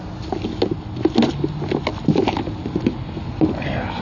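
Irregular light clicks and knocks of objects being picked up and handled, about a dozen, the sharpest about one and a half seconds in.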